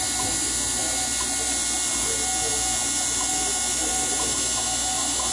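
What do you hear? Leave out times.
Morse code (CW) tone from a shortwave radio receiver, a steady mid-pitched note keyed on and off in dots and dashes, over a constant electrical hum and receiver hiss.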